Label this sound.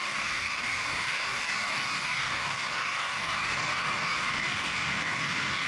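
wind noise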